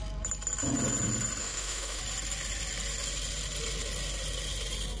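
Freshly roasted coffee beans poured from a roaster's mesh drum into a glass jar: a steady rush and clatter of beans sliding out and rattling against the glass. It starts about half a second in, is loudest near the start, and stops just before the end.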